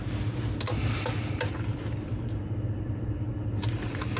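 Light metallic clicks from a rocker arm being worked by hand on a cylinder head while its lift is read on a dial gauge: three clicks between a half and one and a half seconds in, and a few fainter ticks later, over a steady low hum.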